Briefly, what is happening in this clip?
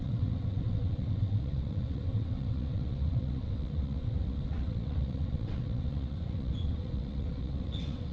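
Caltrain passenger train heard from inside a coach, its low running rumble easing as it brakes to a stop.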